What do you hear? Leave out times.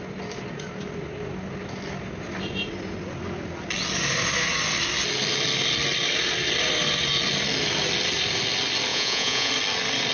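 Angle grinder grinding the steel top of a truck fifth wheel plate, throwing sparks.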